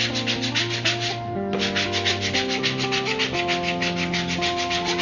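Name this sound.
sandpaper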